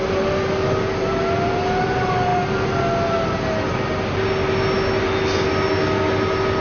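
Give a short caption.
Heavy mining machinery at a loading face, a BelAZ 75710 dump truck and a P&H electric mining shovel, running with a steady hum and a constant tone.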